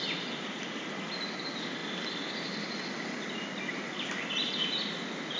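Outdoor woodland ambience: a steady hiss with several short bird calls scattered through it.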